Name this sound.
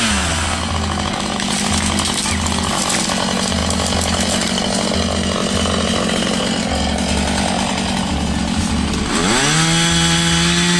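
chainsaw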